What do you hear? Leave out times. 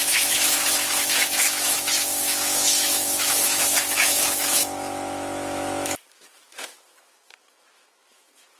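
Compressed-air blow gun hissing loudly in one long continuous blast as it dries a washed alloy wheel.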